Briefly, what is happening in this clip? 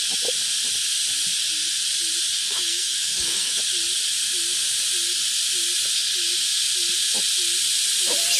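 Steady high-pitched hiss of forest insects, with a faint row of short low notes early on and scattered soft clicks and rustles.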